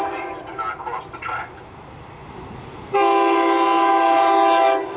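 SEPTA Silverliner V electric train sounding its horn for a grade crossing: a short blast at the start, then a long, loud blast about three seconds in that lasts nearly two seconds, over the running noise of the approaching train.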